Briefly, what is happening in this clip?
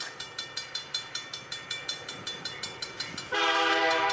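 VIA Rail F40PH-2D diesel locomotive sounding its air horn, a chord of several tones: one short blast.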